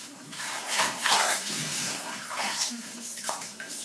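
Water splashing and sloshing in a bathtub as a dog is scrubbed and rinsed by hand, irregular and starting about half a second in.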